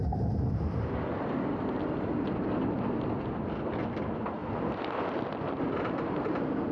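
Steady rushing of strong wind and water around a sailboat under way in near-gale winds, with a few faint crackles.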